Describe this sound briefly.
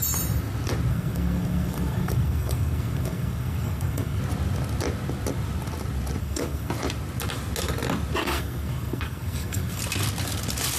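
Scattered light clicks, taps and rustles of hands handling a small amplifier circuit board, its wires and a screwdriver on a cutting mat, over a low steady hum.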